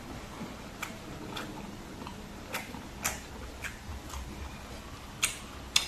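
Mouth sounds of chewing food: soft, irregular wet clicks and smacks, with two louder smacks near the end.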